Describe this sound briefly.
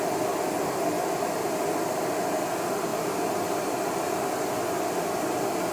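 Steady, even whooshing fan noise from an induction hob with a built-in downdraft extractor while a pot of water heats on it.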